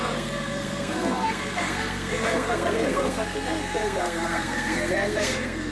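Several people talking over one another, with a vehicle engine idling steadily underneath.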